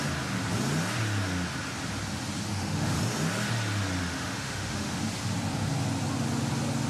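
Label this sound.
truck engine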